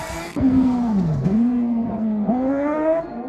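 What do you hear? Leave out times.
Racing engines on a street circuit.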